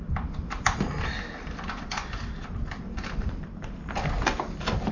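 A run of light clicks and knocks from a hex key working the seat bolts of a Ducati Panigale sportbike, and from the plastic seat being freed and lifted off the frame, with a small cluster of knocks near the end.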